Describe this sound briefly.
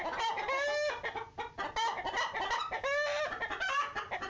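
Chickens clucking and cackling nonstop, many quick calls overlapping.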